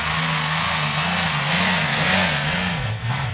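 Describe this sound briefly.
Modified pulling tractor's engine at full throttle, pulling the weight sled down the track.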